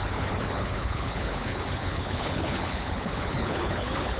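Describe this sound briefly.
Quadcopter drone's propellers whining close by, the pitch wavering up and down as it hovers low and is caught by hand, over low wind rumble on the microphone.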